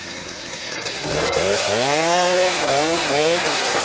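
Gas chainsaw engine revving: about a second in it rises sharply in pitch, then swells up and down several times as the throttle is worked.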